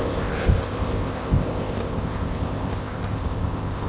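Steady rush of wind on the microphone mixed with the tyres of a 700c single-speed bicycle rolling over concrete paving, with a soft bump about one and a half seconds in.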